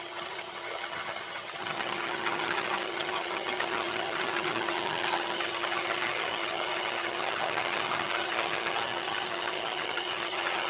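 Lottery ball-drawing machine running: a steady motor hum with the numbered balls rattling and clicking against the chamber as they are mixed. The rattling gets louder about one and a half seconds in.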